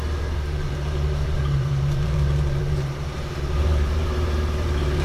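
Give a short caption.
Supercharged V6 Camaro's exhaust idling loudly and steadily while it warms up after a cold start, the sound bouncing off the garage walls.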